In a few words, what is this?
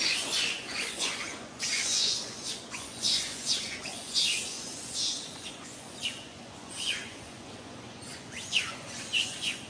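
animal calls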